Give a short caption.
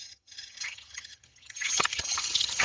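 Layered horror Foley of a knife stab into a body.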